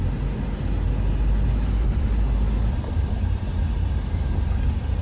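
A car driving along a road: a steady low rumble of the moving car with no distinct events.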